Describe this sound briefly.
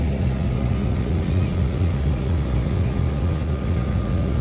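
Fiat 480 tractor's diesel engine running steadily under load, driving a wheat thresher: a continuous low mechanical drone with the thresher's noise mixed in.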